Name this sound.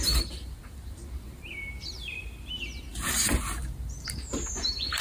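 bird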